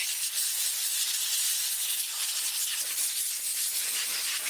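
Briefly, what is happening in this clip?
Compressed-air blow gun hissing in two long blasts.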